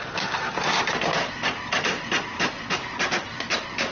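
HP Smart Tank 720 inkjet printer printing a page: its paper feed and print head mechanism running with a series of sharp clicks that settle into a regular beat of several a second.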